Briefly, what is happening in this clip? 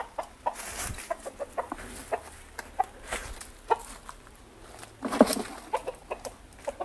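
Chickens clucking in short, irregular calls.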